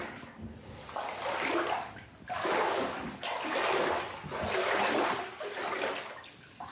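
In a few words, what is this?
wading water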